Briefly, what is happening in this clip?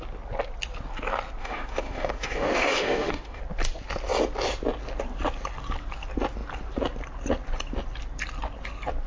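Close-up eating sounds from a large piece of beef tripe coated in sesame paste: dense, crunchy bites and wet chewing throughout.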